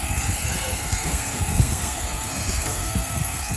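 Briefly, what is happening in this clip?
Rebuilt Bulleid West Country class steam locomotive 34028 Eddystone standing in steam, with a steady hiss of escaping steam throughout. Wind buffets the microphone.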